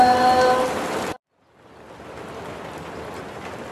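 A sung Quran recitation holds its last note and cuts off abruptly about a second in. After a brief silence, a steady hiss of rain fades in and continues.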